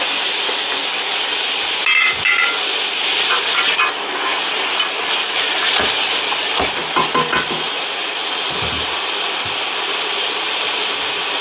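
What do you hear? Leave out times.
Chopped onion sizzling in olive oil in a stainless steel pot, a steady frying hiss. Sharp metal clinks come now and then as diced carrot, celery and pepper are tipped in from metal trays and stirred.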